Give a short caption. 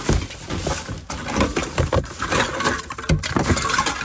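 Rummaging through household trash in a plastic garbage bin: cardboard, egg cartons, paper and plastic packaging being pushed aside and lifted, rustling, crinkling and clattering.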